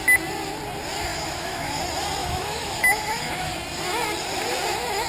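Several 1/8-scale nitro RC buggy engines buzzing around the track, their pitch rising and falling as they rev and back off. Two short, loud beeps sound about three seconds apart.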